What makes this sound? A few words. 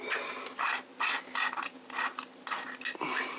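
compass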